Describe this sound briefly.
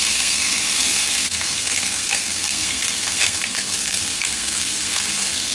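Lamb chops searing in oil in a hot cast iron skillet.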